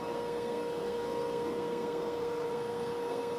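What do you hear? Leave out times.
CNC router spindle running with a steady high whine.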